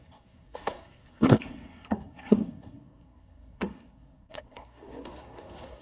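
A series of about six sharp metal knocks and clunks from a Saturn Vue's steering knuckle and front strut's lower mounting bracket as the two are worked apart, the lower bolts just removed. The loudest clunks come about one and a half seconds in and again a second later.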